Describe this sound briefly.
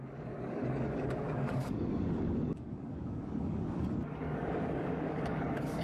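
Airliner cabin noise in flight: a steady low drone with hiss, broken by several abrupt cuts.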